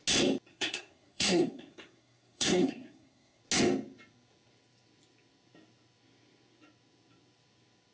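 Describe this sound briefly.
A hammer striking a steel punch set against the old extension housing bushing in a Chrysler 46RE transmission's aluminum extension housing, collapsing the bushing and driving it out.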